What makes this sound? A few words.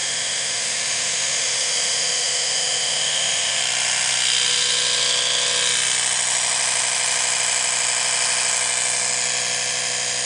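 electric toothbrush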